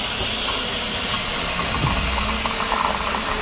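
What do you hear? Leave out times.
CNC plasma table's torch cutting 2 mm stainless steel sheet: a steady, loud hiss of the plasma arc and its air, the arc having struck again after the restart. A faint tone rises and falls in pitch underneath.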